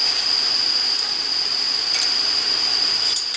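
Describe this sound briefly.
Steady high-pitched chorus of crickets over a continuous rushing hiss as air is blown through a fire-blowing pipe into the fire.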